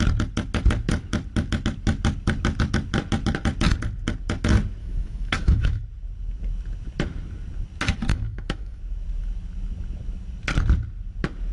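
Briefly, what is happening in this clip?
Aerial fireworks going off.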